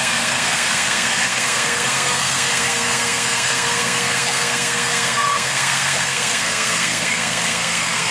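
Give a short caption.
Diesel engine of a farm tractor running steadily under load while its rear-mounted snow blower throws snow, with a continuous rushing wash of noise over the engine's hum.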